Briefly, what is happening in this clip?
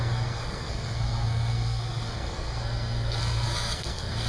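Low rumble of wind buffeting the microphone, swelling and easing.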